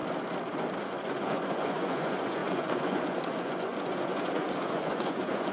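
Rain mixed with small hail falling steadily, heard from inside a car: a dense, even hiss with faint scattered ticks of ice.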